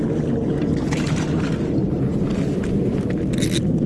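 A steady low drone, like a motor running, with a few sharp clicks near the end.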